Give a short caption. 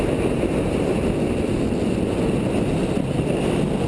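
Track car driven hard on a circuit: engine and road-and-wind noise, swelling and easing as the car accelerates and slows through the corners.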